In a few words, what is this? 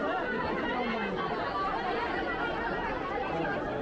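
crowd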